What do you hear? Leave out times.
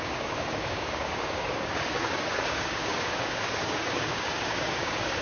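Water running steadily over a small creek cascade a few feet high.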